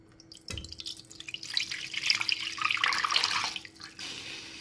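Liquid poured into a pan of hot oil: a soft thump about a second in, then loud sizzling and spattering that eases into a steadier sizzle near the end.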